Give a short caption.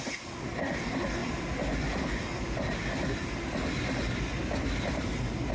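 Train passing close by, a steady rumble with the wheels clicking over the rail joints.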